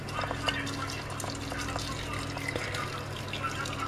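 Water pouring in a thin steady stream from an electric kettle into the metal strainer of a glass teapot, onto loose tea leaves.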